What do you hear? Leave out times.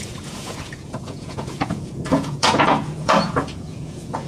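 A thin plastic container crackling and clicking in irregular spurts as it is flexed by hand to work out a pepper plant's dense root mass.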